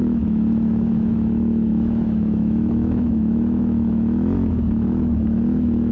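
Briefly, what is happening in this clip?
Can-Am ATV engine running steadily while riding at low, even speed, its drone holding a nearly constant pitch with small rises and dips.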